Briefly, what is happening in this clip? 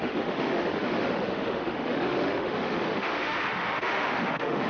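Ship's deck guns firing in a heavy, continuous barrage, with shells bursting around a surfaced German U-boat at sea.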